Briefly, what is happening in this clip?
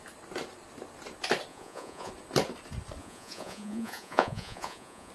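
Cardboard box being opened by hand: scattered short taps, scrapes and paper rustles as the lid flaps are lifted and the paper inserts are pulled back.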